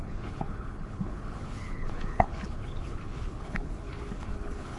Dijk, Kunstgemaal Bronkhorst, Netherlands - night parabol
Nighttime recording. Telinga Parabolic microphone.
Recording made for the project "Over de grens - de overkant" by BMB con. featuring Wineke van Muiswinkel.